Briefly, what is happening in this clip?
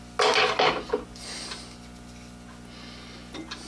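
Tools and wood being handled at a wood lathe.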